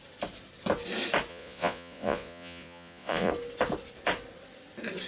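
Stone pestle pounding fresh stinging-nettle (sishnu) leaves in a stone mortar: short, sharp knocks about twice a second, with a brief pause midway.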